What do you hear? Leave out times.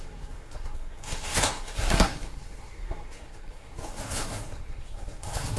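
Packing tape being cut and pulled off a cardboard shipping box, with cardboard rubbing and rustling: irregular scratching and tearing sounds in short bursts.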